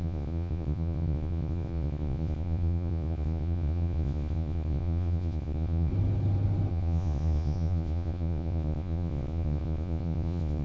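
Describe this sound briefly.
Inside a Scania K400EB tour coach under way: a steady low drone from its rear-mounted diesel engine, with tyre and road noise.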